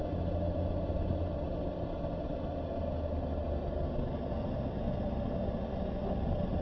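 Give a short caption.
Kia Sportage QL's engine and road noise heard from inside the cabin while it is driven hard on track, a steady rumble with engine tones rising and falling.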